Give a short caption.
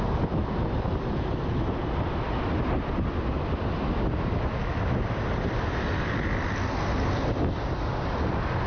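Steady rumble of road traffic and road noise heard from a moving vehicle on a city boulevard.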